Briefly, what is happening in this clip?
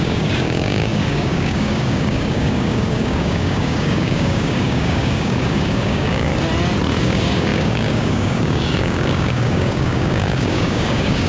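Many dirt bike engines running together in a pack, a loud, steady, dense engine drone with occasional revs.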